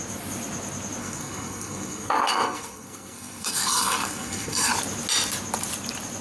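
A utensil clattering and scraping against cookware as egg mixture is mixed into cooked vegetables: one loud clank about two seconds in, then several shorter knocks and scrapes.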